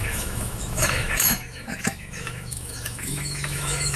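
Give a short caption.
Handling noise: irregular light clicks and knocks.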